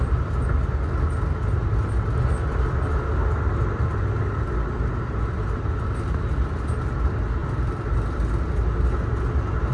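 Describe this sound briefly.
Amtrak Northeast Regional train running along the line, heard from inside an Amfleet passenger coach: a steady rumble of wheels on rail with a faint, steady higher hum.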